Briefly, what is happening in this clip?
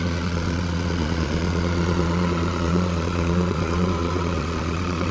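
JCB 3DX backhoe loader's diesel engine running steadily while the backhoe digs soil and swings a loaded bucket.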